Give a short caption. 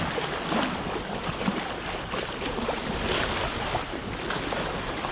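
A sailboat's bow wave rushing and splashing along the hull as it sails through choppy water.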